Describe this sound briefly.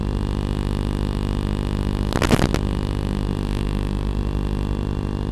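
A steady hum made of many fixed, even tones.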